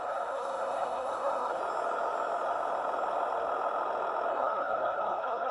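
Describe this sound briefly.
Radio-controlled Fendt model tractors running, a steady engine-like drone from their small motors and drive, with abrupt jumps in sound a few times where shots are cut together.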